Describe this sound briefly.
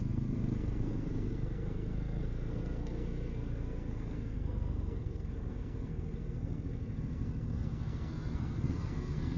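Yamaha Xmax scooter engine running steadily, with a low even hum and road noise.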